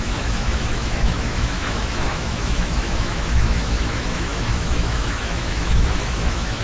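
Steady hiss of an open microphone, with uneven low rumbling underneath.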